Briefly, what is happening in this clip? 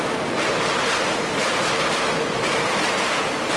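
Indian Railways sleeper-class passenger coach running along the track, heard through its open window.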